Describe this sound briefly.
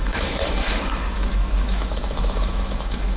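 Computer keyboard typing: a handful of scattered, irregular key clicks over a steady low background hum.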